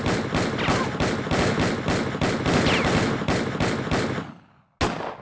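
A fast volley of gunshots, about five a second, with a falling whine over it twice, tapering off about four and a half seconds in, then a single last shot.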